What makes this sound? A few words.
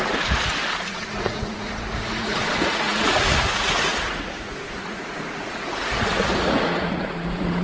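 motor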